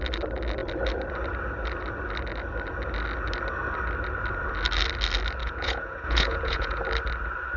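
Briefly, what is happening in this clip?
Riding noise picked up by a bicycle-mounted camera on a town street: steady wind and tyre rumble with frequent knocks and rattles from bumps in the road, and motor traffic around.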